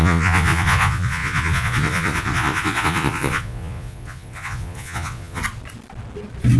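Emery cloth rubbing rapidly back and forth over a small ferrule, scouring it clean; the strokes are fast and even for about four seconds, then quieter and scattered. A low steady hum comes in near the end.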